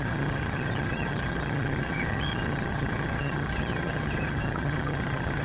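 Birds chirping now and then, short high calls, over a steady outdoor background rumble.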